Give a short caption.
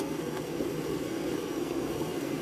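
Steady running hum inside a BMW E46's cabin, with a few light clicks and knocks as hands work the shift boot and foam out around the gear lever.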